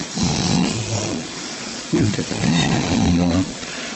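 A dog's low, drawn-out vocal sounds in two stretches: a short one near the start and a longer one from about two seconds in.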